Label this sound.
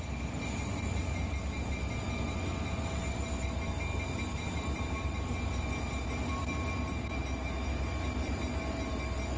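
diesel locomotive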